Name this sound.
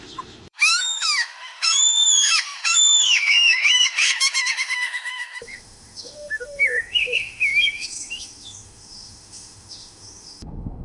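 animal calls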